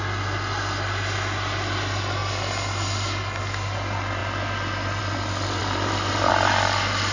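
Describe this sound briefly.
Scale Lama SA-315B model helicopter's turbine engine and rotors in flight: a steady high turbine whine over the rotor sound.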